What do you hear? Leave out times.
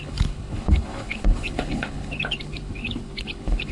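Quail chicks peeping softly, with short high chirps scattered throughout, while they peck at feed: sharp taps and clicks of beaks against the feeders and drinker. A steady low hum runs underneath.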